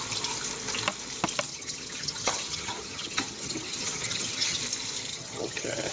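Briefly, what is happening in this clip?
Kitchen faucet running steadily onto cut potato fries in a plastic colander over a stainless steel sink, rinsing the starch off, with a few light knocks as the fries are stirred by hand under the stream.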